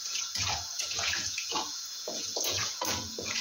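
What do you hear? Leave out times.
Whole spices crackling and popping in hot oil in an aluminium karahi, with a wooden spoon scraping through them.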